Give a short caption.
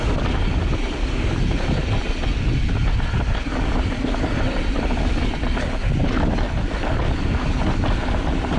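Mountain bike riding fast down a dirt singletrack: steady wind rushing over the microphone, with knobby tyres rolling on dirt and the bike's chain and frame rattling over bumps.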